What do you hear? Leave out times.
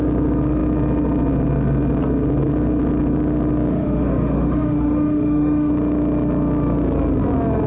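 Riding lawnmower's engine running loud and steady while mowing, heard close up from on the mower.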